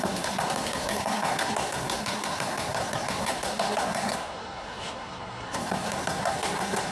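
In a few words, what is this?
friction feeder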